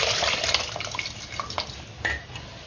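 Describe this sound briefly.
Tamarind water being poured into a pot of simmering mutton and taro stew.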